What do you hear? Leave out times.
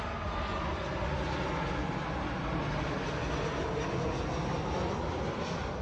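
Twin-engine jet airliner passing low overhead on its landing approach with gear down.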